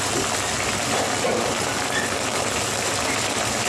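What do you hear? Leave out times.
Tomato and onion sauce for chicken devil simmering in a wok on a gas burner: a steady bubbling, crackling hiss.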